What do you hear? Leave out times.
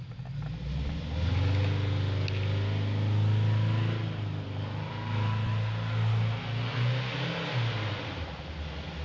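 Detroit Diesel 8V71 two-stroke V8 diesel of a 1979 Ward LaFrance ladder truck running steadily.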